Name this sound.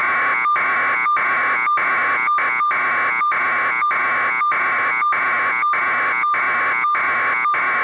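buzz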